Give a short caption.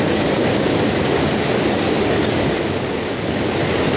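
Small river waterfall pouring over a rock ledge into the pool below, rushing steadily.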